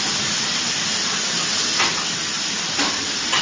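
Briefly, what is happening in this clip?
Steady hiss of a high-pressure water jet spraying the evaporator coil of a wall-mounted split air conditioner.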